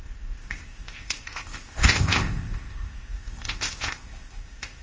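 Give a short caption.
Clear plastic bag crinkling and rustling as it is handled, in irregular bursts of small crackles.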